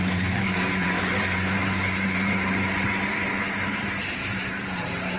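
A steady rushing noise with a low, even hum under it, slowly fading.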